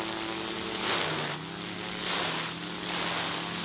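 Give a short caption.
Rotax engine and propeller of a newly built Sling High Wing light aircraft running steadily during its first engine runs.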